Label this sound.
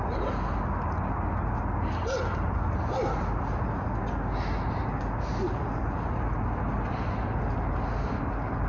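ambience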